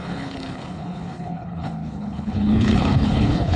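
Off-road 4x4's engine pulling hard up a steep dirt hill, revving up and getting louder about two and a half seconds in. A rush of higher noise joins near the end.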